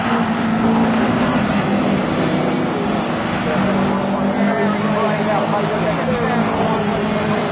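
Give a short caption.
Engines of several race cars running hard around a circuit, their pitch rising and falling as they accelerate, shift and pass.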